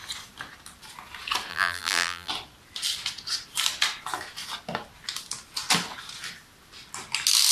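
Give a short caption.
Cardboard-and-clear-plastic pack of sabre saw blades being torn open and handled: scattered crinkling, clicks and tearing.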